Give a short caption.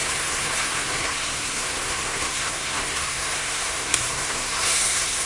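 Pan of vegetables and milk sizzling steadily over high heat, with a couple of light knocks from stirring.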